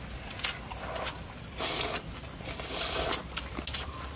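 People slurping and chewing noodles, a run of short slurps at irregular intervals with a few small clicks.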